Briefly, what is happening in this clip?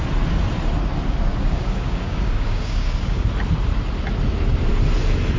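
Loaded logging trucks passing one after another, their diesel engines pulling with a heavy low rumble and tyre noise.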